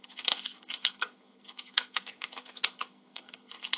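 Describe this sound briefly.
Typing on a computer keyboard.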